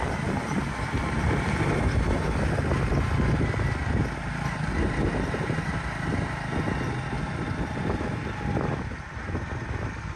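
Steady engine and road rumble of a moving vehicle, easing off a little near the end.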